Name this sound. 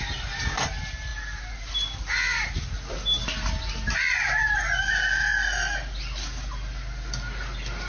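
rooster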